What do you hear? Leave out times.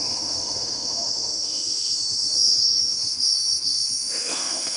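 Motorcycle engine running at low speed, a fast even low pulsing, under a steady high-pitched hiss.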